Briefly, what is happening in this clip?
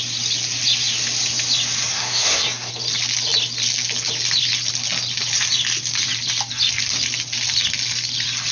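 Garden hose spraying water onto a horse's soapy coat, a steady hiss with the patter of splashing droplets, as the shampoo is rinsed off, over a steady low hum.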